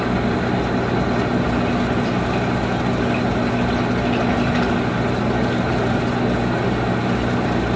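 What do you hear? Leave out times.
Reef aquarium equipment running: a steady low electrical hum over an even rush of circulating water.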